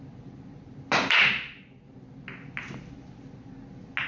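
Pool break shot: a loud crack about a second in as the cue ball smashes into the racked balls, followed by a few lighter clicks of balls striking each other and the cushions.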